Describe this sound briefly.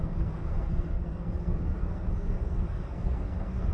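Lyric Graffiti electric bike underway: a heavy rumble of wind and tyre noise with the electric motor's steady whine, which drifts slowly up and down in pitch with speed.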